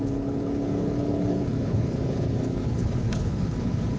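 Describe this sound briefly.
Stock VW Golf 7 GTD's four-cylinder turbodiesel, heard from inside the cabin under hard track driving over heavy road and wind noise.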